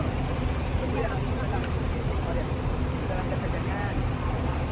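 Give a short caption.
Steady low rumble of a running vehicle under indistinct chatter of several voices.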